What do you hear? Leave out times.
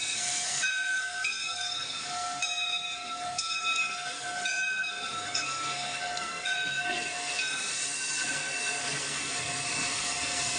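Two-foot-gauge Forney steam tank locomotive, WW&F No. 9, hissing steam as it moves slowly.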